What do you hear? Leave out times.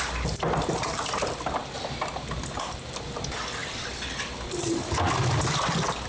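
Water splashing and sloshing as a dip net scoops live eels out of a holding tank and tips the wet, writhing mass into a plastic bucket.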